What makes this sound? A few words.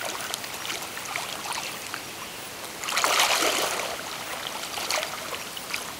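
water splash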